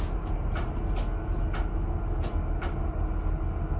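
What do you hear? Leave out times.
Deck noise of a stern trawler hauling its net up the stern ramp: a loud, steady deep rumble of machinery and sea.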